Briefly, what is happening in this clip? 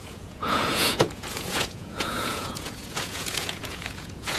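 Paper rustling and crinkling in irregular strokes as a folded sheet is opened out and handled.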